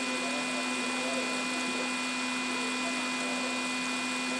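Steady electrical hum with several constant tones over a faint hiss, unchanging throughout.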